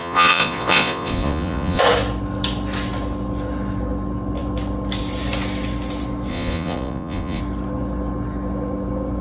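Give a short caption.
Steel tubing clanking.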